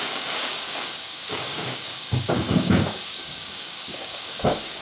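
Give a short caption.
Steady hiss with a few scattered short bumps and rustles.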